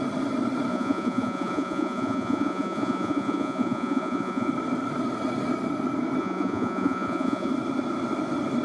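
Chinese 5 kW diesel air heater running steadily, its fan the main sound: a steady hum with several held higher tones. The fuel pump, pulsing at 4 Hz inside a plastic enclosure packed with sheep's wool, is drowned out by the fan.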